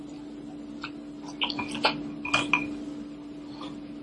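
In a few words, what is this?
eating cereal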